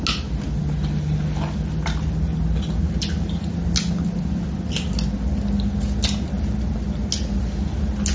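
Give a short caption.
Wet eating sounds of a mouthful of sauce-coated boiled shrimp: chewing, lip smacks and finger sucking, made up of scattered sharp clicks.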